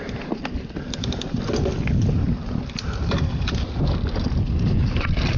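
Hardtail mountain bike rolling down a rough dirt singletrack: tyre noise and wind rumble on the mic, with scattered sharp clicks and rattles from the bike jolting over the trail, growing louder as it picks up speed.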